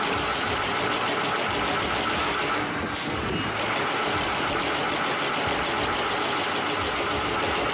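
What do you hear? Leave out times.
Double-colour toilet brush tufting machine running.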